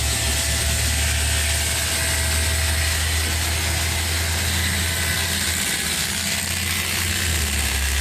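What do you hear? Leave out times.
Electric hair clippers buzzing steadily as they cut hair, over a constant hiss.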